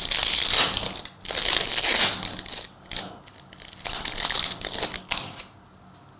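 Foil Panini trading-card pack wrapper being torn open and crinkled, in three bursts of crackling over about six seconds.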